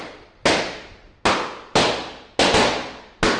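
Rubber balloons bursting one after another: about eight sharp pops in quick, uneven succession, each ringing briefly off the hard floor and walls.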